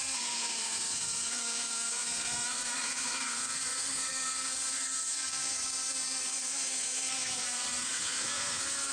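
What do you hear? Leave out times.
Radio-controlled racing boats, an outrigger and a hydroplane, running flat out across the water: a steady, high buzzing motor whine with a slightly wavering pitch.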